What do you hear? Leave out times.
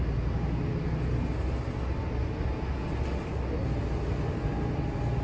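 Scania K230UB city bus under way, heard from inside its passenger saloon: a steady low engine and road rumble with whines that glide up and down in pitch.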